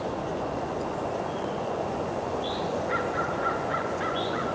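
A single shotgun shot near the end, from a 3-inch shell of 2 oz of BB-size tungsten (TSS) shot: one sudden loud report that rings and echoes on afterwards. Before it there is only a quiet outdoor background.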